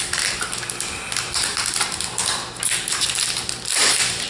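Foil wrapper of a Magic: The Gathering booster pack crinkling and tearing as it is pulled open by hand: an irregular run of crackles, with louder crinkling about two and a half seconds in and again about four seconds in.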